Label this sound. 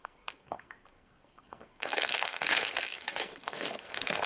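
snack wrapper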